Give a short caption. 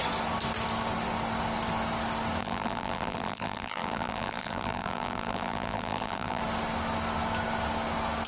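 Scattered small plastic clicks and light knocks as a fiber-optic SC fast connector, the drop cable and a media converter are handled and connected.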